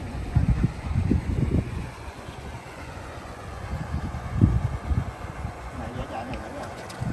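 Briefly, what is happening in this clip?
Irregular low thuds and handling knocks.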